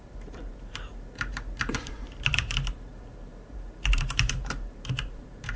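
Typing on a computer keyboard: a few scattered keystrokes, then two quick flurries of keys with a short pause between them.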